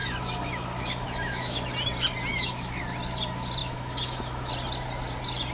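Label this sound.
dickcissel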